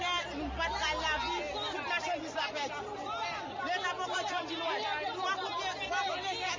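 Several people talking loudly at once, with a woman's voice to the fore and others speaking over her. A few low rumbles sound near the start and again near the end.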